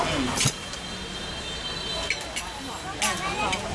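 Street background: a person's voice briefly at the start, then a steady hum of road traffic with a few sharp clicks.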